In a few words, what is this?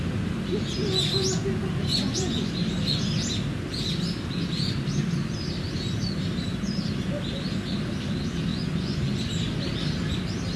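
bird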